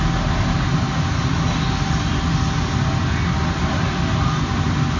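Steady low rumble with a faint constant hum above it, unchanging throughout.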